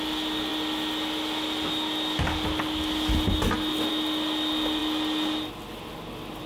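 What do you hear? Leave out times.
A steady electric motor running with a high whine.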